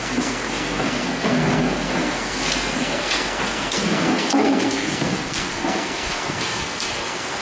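Handheld microphone being picked up and moved: low rumbles, thumps and a few clicks of handling noise over a steady hiss.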